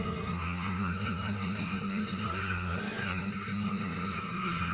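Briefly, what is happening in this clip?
Drone's electric motors and propellers whining steadily and close, heard from the camera it carries.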